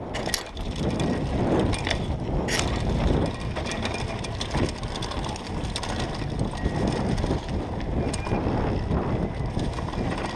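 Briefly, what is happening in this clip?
Mountain bike rattling and rumbling over a bumpy grass-and-dirt downhill track, with sharp knocks as it hits bumps.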